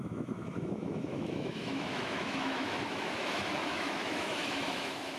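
An NSW TrainLink Xplorer diesel multiple-unit train passing close at speed. The rush of wheels on rail and the underfloor engines builds to a loud peak about two and a half to four and a half seconds in, then eases off.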